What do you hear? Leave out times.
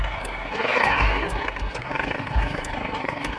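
Enduro dirt bike engine revving up and down in pitch as the bike climbs a rough, steep trail.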